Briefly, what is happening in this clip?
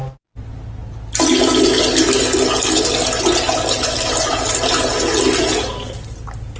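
Toilet flushing.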